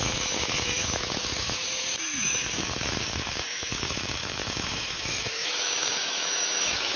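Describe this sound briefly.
Angle grinder grinding the tapered point of a steel center punch clamped in a vise. It runs up at once to a steady high whine with grinding noise, its pitch sagging slightly as the disc is pressed against the steel.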